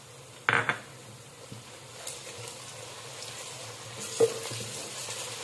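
Onions and ginger-garlic paste frying in hot ghee in a metal pot, sizzling steadily as a wooden spatula stirs them. There is a short loud burst about a second in, and a sharp knock of the spatula against the pot a little past four seconds.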